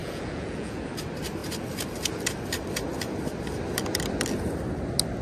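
Stainless steel perforated sand scoop being shaken to sift beach sand, with sand, grit and shell bits rattling against the metal mesh in a quick run of sharp clicks and ticks. This is the sifting-out of a dug target, a coin, over a steady rush of wind noise.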